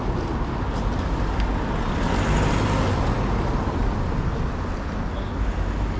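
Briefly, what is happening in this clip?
City street traffic: a steady low rumble of road noise.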